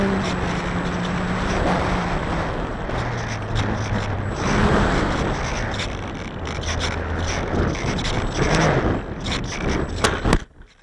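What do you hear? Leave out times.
Radio-controlled model airplane heard from its onboard camera: the motor running under heavy rushing air noise.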